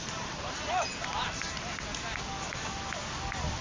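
Beach tennis paddles hitting the ball: five sharp pops in quick succession, each a few tenths of a second apart, in the second half, over background voices.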